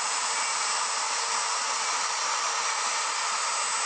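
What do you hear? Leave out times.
Router spindle and bit of a home-built belt-drive CNC router cutting into cherry.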